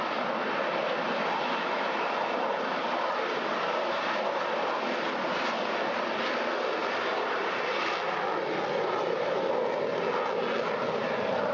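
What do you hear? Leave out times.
Lockheed Martin F-35B's F135 jet engine and shaft-driven lift fan running in short-takeoff/vertical-landing mode, a loud, steady jet noise that holds without break as the jet hovers and moves off slowly in lift-fan-borne flight.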